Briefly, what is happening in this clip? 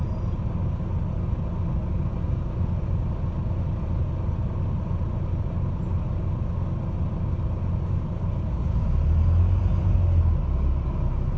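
Diesel engine of a Volvo double-decker bus, heard from inside the passenger deck.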